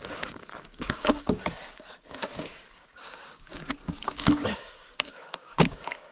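Wooden knocks and snaps of sticks and logs being handled and knocked together, a string of short sharp hits at irregular intervals.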